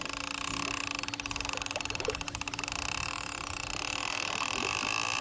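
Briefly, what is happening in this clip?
Small electric motor on a belly boat running, worked by a handheld remote.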